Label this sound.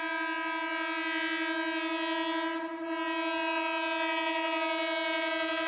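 train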